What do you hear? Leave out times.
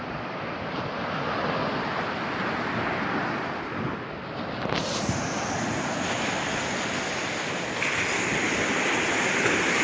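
Sea surf breaking and washing up the sand, with wind on the microphone. The wash swells louder several times as waves break.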